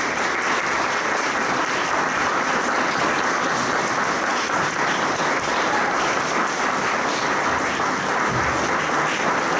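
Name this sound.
applause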